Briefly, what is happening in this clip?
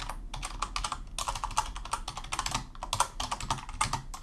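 Typing on a computer keyboard: a quick, irregular run of key clicks.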